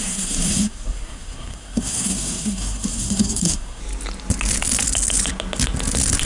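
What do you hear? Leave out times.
Small lash-and-brow brush scratching against a condenser microphone's metal grille in intermittent close strokes.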